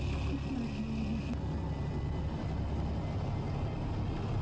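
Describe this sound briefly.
Police patrol boat's engines running steadily as it cruises, a constant deep rumble.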